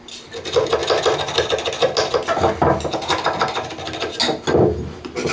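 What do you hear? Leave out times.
A steel edge scraping along a wooden tool handle in quick repeated strokes, cleaning hardened Gorilla Glue squeeze-out off the wood.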